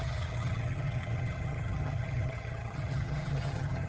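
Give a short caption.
Kubota KX41-3V mini digger's small three-cylinder diesel engine.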